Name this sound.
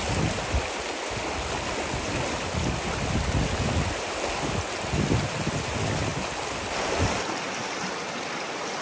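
stream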